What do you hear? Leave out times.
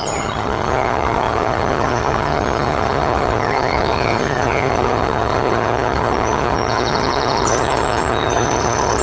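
Three-car Class 108 diesel multiple unit's engines running steadily as it approaches: a low drone with a held hum. Songbirds chirp and trill over it through roughly the first two-thirds.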